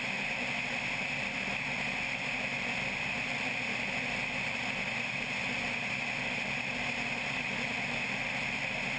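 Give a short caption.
Single-engine propeller plane in steady cruise: a constant drone from the engine and propeller, heard from a camera mounted outside the airframe, with rushing air mixed in.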